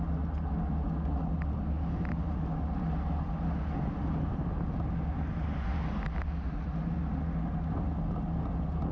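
Wind and road noise on a bike-mounted camera riding at about 22 mph: a steady low rumble with a few light clicks, one sharper click about six seconds in.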